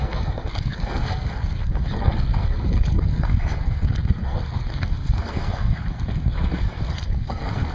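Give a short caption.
Wind rumbling on the microphone, with water splashing and washing around a kayak being paddled.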